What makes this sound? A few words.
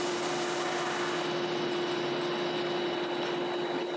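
belt sander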